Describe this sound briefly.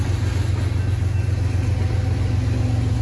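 A freight train's cars rolling past, with the diesel engine of Union Pacific AC45CCTE locomotive 7367, a mid-train distributed power unit, growing louder as it approaches. A steady deep drone.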